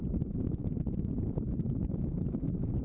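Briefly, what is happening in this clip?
Motorcycle riding steadily along a gravel road: a continuous low rumble of wind buffeting the microphone mixed with engine and tyre noise, with no change in pace.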